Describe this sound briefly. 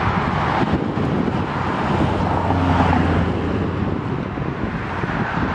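Steady outdoor road traffic noise from passing cars, with wind on the microphone and low engine hums that swell and fade a few times.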